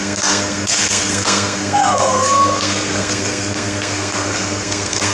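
A baby long-tailed macaque gives one short high call that falls in pitch, about one and a half seconds in, among a few soft taps and rustles.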